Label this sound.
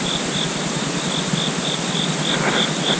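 insect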